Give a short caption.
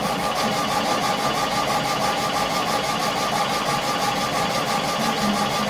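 Epilog Fusion CO2 laser engraver running an engraving job, its laser head carriage moving over the work with a steady mechanical whine made of two held tones.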